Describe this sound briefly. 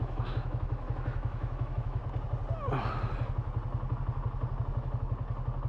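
Motorcycle engine running steadily at idle, its exhaust pulsing rapidly and evenly.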